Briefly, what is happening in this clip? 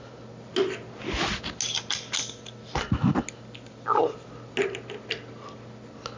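Hand tapping threads with a tap wrench: scattered metallic clicks and clinks as the wrench is turned on the tap, lifted off and reset.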